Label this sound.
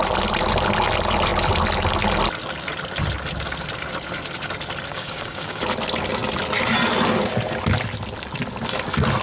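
simmering curry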